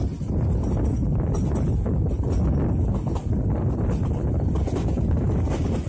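Carriage of the Nilgiri Mountain Railway train running along the metre-gauge track: a steady rumble with wheels clattering and knocking over the rails, and wind buffeting the microphone.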